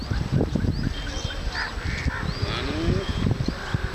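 Outdoor ambience: a steady low rumble with several short, high, arching bird calls repeated through it.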